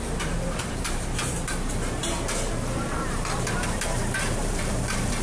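Street-food stall frying: food sizzling, with many sharp clicks and clatters of cooking utensils scattered through it, over a steady low hum.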